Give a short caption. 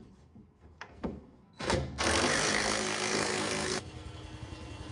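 Garage work under a car: a few tool clanks and knocks.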